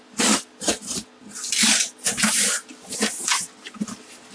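A cardboard shipping box being handled and opened: about a dozen short scraping and rustling sounds of cardboard flaps and sides rubbing, over a faint steady hum.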